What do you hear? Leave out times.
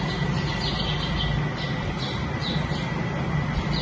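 House sparrow chirping.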